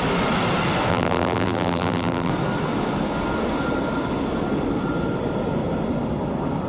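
Jet airliner engine noise, loud and steady, starting abruptly, with a brief falling high whine about one and a half seconds in.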